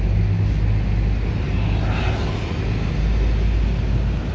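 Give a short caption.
A motor vehicle's engine running with a low, steady rumble, over road traffic noise.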